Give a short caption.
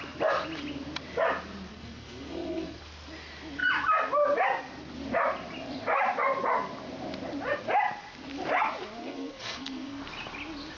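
Dogs barking.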